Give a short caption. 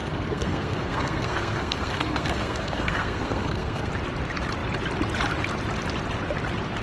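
River water washing against a rocky bank: a steady rushing hiss, with a few faint clicks and ticks scattered through it.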